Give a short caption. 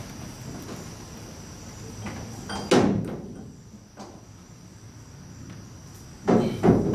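Irregular knocks, clunks and footfalls of someone climbing into a pickup truck's bed and moving about on it, shifting metal gear. A steady high chirring of night insects runs behind.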